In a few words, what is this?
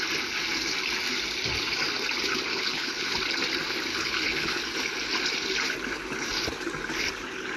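pond filter outflow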